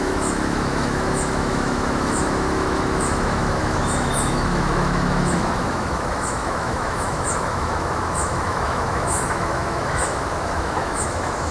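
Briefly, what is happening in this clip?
Wind through coconut palm fronds with an outdoor rural background.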